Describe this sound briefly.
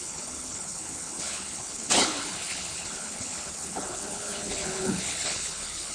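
Steady hiss of pressurised gas blowing through a refrigerator's copper capillary tube to flush it clean.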